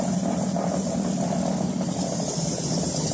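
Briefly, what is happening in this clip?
Ford Trimotor's radial engines running at high power, heard from inside the cabin as the plane rolls for takeoff: a loud, steady, deep engine drone with propeller noise.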